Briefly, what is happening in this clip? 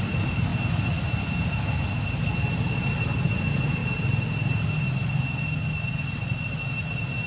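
Steady high-pitched drone of cicadas over a low rumble.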